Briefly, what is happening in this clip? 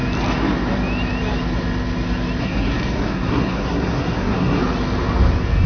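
Steady engine hum from a vehicle running.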